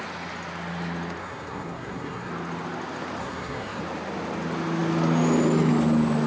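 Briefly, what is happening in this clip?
Road traffic passing: steady traffic noise.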